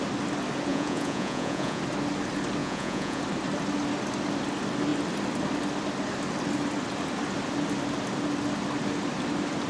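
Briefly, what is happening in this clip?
Steady rushing water noise of a marine aquarium's circulation, with a low steady pump hum underneath.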